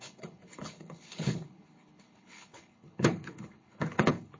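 Nissan Tiida plastic tail-light housing knocking and scraping as it is worked loose from the body by hand, with sharp plastic clacks about three seconds in and again near the end.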